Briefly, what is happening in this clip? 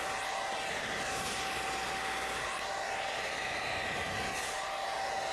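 Handheld hair dryer blowing, its air noise swelling and dipping as it is moved around a long beard, with a steady whine from the motor underneath.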